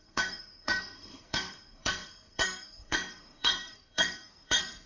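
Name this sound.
hammer on anvil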